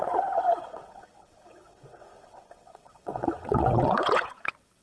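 Pool swimmers heard underwater through an action camera's waterproof case: muffled bubbling and splashing. It dies down after about a second, then a loud burst of splashing and bubbles comes near the end and stops abruptly.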